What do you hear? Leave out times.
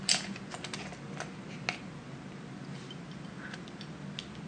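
Scattered plastic clicks and taps from handling a small rugged mobile phone, with its keys pressed and its battery pack pushed into place.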